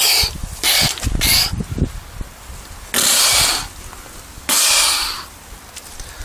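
Red deer stag in rut giving five short, hissing bursts of breath, unevenly spaced, while thrashing its antlers against the ground and branches.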